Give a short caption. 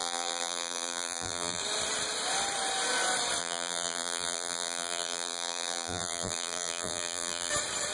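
Harbor Freight electric angle grinder with a cutting blade running steadily while trimming a sheep's hoof, its motor whine dipping and recovering in pitch as the blade bites into the hoof.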